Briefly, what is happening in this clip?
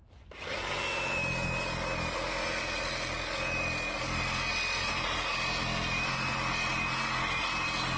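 Handheld power saw with an oscillating blade, running steadily with a high whine as it cuts through the plastic water supply pipe to remove a cracked shut-off valve.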